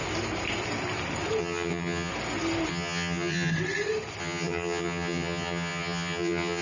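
Carrots, green chillies and bay leaves frying gently in oil in an aluminium pot: a low, steady sizzle, with a brief louder sound about three seconds in.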